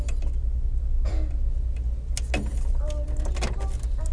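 A few light clicks and taps of cables and plastic connectors being handled inside a desktop PC case, over a steady low hum.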